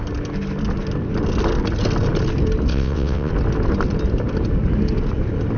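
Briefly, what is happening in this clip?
Fat bike rolling fast downhill over a loose gravel trail: wide tyres crunching and humming on the stones, with scattered clicks and rattles and a heavy wind rumble on the camera microphone.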